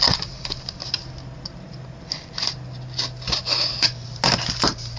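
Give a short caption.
Pack of Topps UFC Knockout trading cards being torn open and the cards handled: irregular tearing and crinkling of the wrapper with sharp clicks and snaps of card stock.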